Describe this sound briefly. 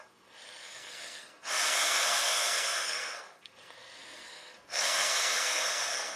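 A person blowing up an inflatable vinyl beach ball by mouth.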